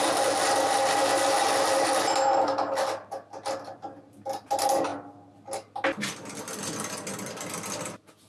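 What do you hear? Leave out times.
Chuck key turning the scroll of a lathe's three-jaw chuck.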